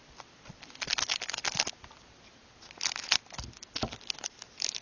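Shiny wrapper of a hockey trading card pack being torn open and crinkled by gloved hands: clusters of crackling about a second in, around three seconds, and near the end, with a couple of soft thumps between them.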